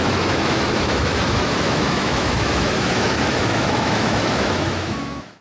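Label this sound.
water noise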